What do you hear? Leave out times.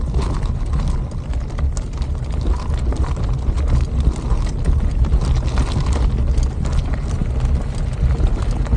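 Mountain bike rolling downhill on a dirt road: tyres crunching over loose gravel with constant small rattles and knocks from the bike, over a steady low rumble of wind on the microphone.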